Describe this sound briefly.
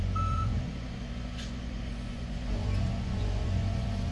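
Diesel earthmoving machine running.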